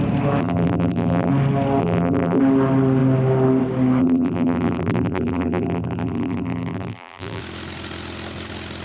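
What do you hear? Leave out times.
P-51D Mustang's Packard Merlin V-12 engine running as the plane taxis past, its note slowly falling in pitch; it is the loudest part.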